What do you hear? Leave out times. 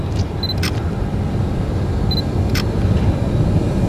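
Düwag GT8 articulated tram approaching and passing close by, its wheels and running gear rumbling on the rails.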